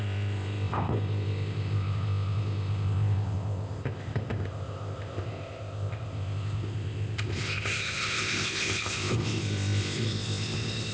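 Breville centrifugal juicer motor running with a steady hum, with a few knocks in the first half. From about seven and a half seconds in, a loud shredding hiss joins it as produce is pushed down the feed tube into the spinning cutting disc.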